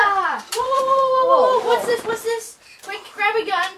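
Boys' voices crying out without words, high-pitched and drawn out, each cry sliding downward, with shorter cries near the end.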